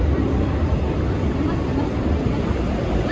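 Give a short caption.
City street ambience.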